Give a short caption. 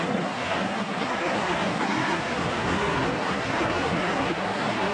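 Steady wash of surf and wind noise on the microphone.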